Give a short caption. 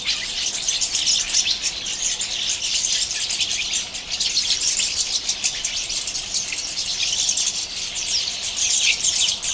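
A flock of small birds chirping densely and continuously from a tree, many calls overlapping in a high chatter.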